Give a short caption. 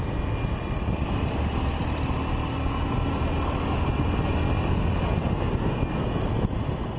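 1979 Yamaha XT500's single-cylinder four-stroke engine pulling along the road, its pitch rising repeatedly as it accelerates.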